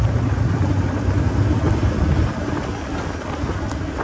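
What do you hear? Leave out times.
1944 Willys Jeep's four-cylinder flathead engine running steadily as the jeep drives down a dirt trail, under a heavy low rumble.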